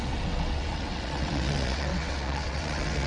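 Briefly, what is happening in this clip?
Car driving along a road, heard from inside the cabin: a steady low rumble of engine and tyres that swells and eases with speed.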